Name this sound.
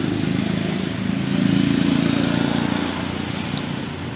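vehicle engine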